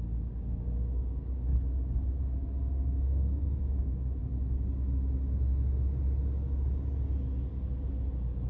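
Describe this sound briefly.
Car engine and road noise heard from inside the cabin while driving.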